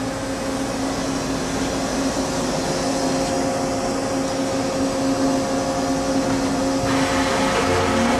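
Makino MC-86 CNC horizontal machining center running its cycle with the pallet table turning on the B-axis: a steady mechanical whir with a humming tone. Near the end the sound shifts and a deeper hum comes in.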